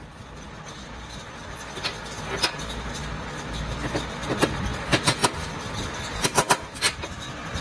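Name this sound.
woodworking tools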